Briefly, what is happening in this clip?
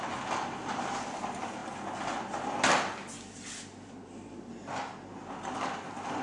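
A plastic baby walker rolling and rattling over the floor.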